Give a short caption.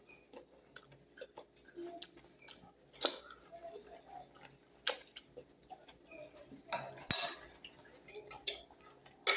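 Mealtime sounds of someone eating by hand from a glass bowl: scattered small clinks and knocks of the dish on the table, with a few louder short bursts of handling noise.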